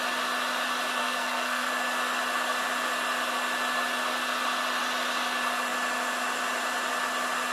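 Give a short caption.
Heat gun running steadily, blowing hot air over wet epoxy resin to push it into a wave: an even rush of air with a steady low hum.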